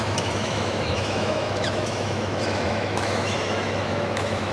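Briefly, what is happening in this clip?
Badminton play on a wooden court.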